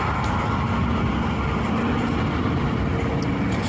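Steady noise of road traffic, cars passing on the road.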